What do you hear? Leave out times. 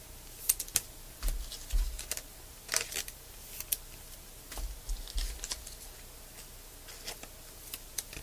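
Handling noise at a desk: scattered, irregular light clicks and taps with a few dull thumps on the tabletop.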